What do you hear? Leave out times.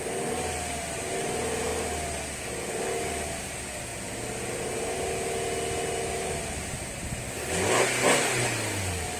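Subaru Outback engine idling and being revved while Sea Foam engine cleaner burns off through the exhaust.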